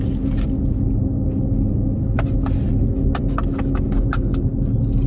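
Chewing and the crinkle of a foil burger wrapper being handled, heard as a few short sharp clicks in the middle, the loudest about four seconds in, over the steady hum of a parked car idling.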